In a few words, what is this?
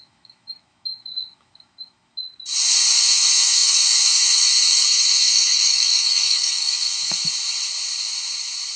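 water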